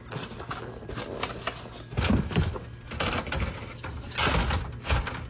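A cardboard model locomotive box being handled and slid back onto a shelf among other boxes: rubbing and scraping, with a sharp knock a little over two seconds in and a few more thumps near the end.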